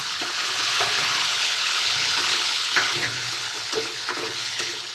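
Wet chutney paste sizzling loudly in hot oil in a kadhai, just after being added, while a spatula stirs it with scattered scrapes and knocks against the pan. The sizzle eases a little near the end.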